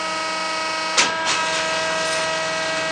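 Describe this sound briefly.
Hegenscheid 105 underfloor wheelset lathe turning a railway wheel: a steady machine whine of several even tones.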